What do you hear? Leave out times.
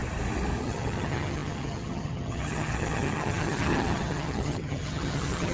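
Small sea waves lapping and washing over a sandy shore, a steady wash of water.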